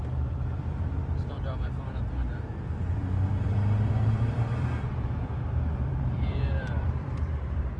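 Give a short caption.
In-cabin drone of a 1993 Mazda Miata's four-cylinder engine and resonator-deleted exhaust while driving, with road and tyre noise.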